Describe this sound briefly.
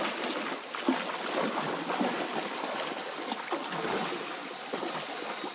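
Feet splashing through shallow creek water as two people wade, an uneven run of splashes over the steady rush of the stream.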